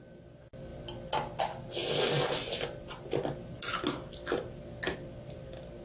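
A child biting into a candied strawberry tanghulu: scattered sharp clicks and cracks of the hard sugar shell between the teeth, with a short rustling burst about two seconds in.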